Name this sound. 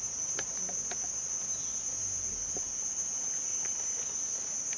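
insects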